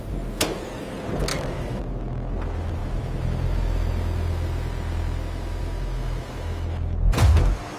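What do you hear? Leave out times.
Low machinery hum and rumble.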